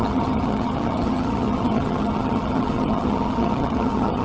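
Steady machine hum with a constant low tone and a fainter higher tone, running evenly without change.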